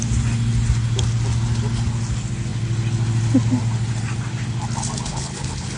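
Dogs snapping and playing at the spray of a garden hose, the water hissing, with one short dog vocalisation about three and a half seconds in. A steady low hum runs underneath.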